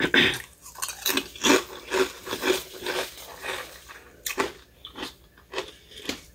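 A person chewing crunchy jalapeño potato chips with the mouth closed, a crunching chew about twice a second with a brief pause partway through.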